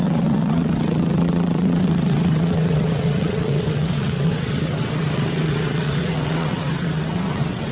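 A motor vehicle's engine running steadily, a low hum that eases off slightly near the end.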